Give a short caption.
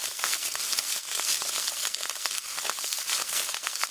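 Plastic packet of bread crumbs crinkling as it is squeezed, with crumbs pouring out onto a plate: a dense, continuous crackle of many small clicks.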